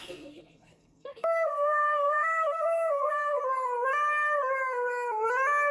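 A Siberian husky howling in long held notes that step up and down in pitch, starting suddenly about a second in.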